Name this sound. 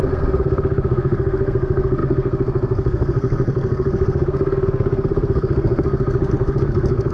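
motorcycle engine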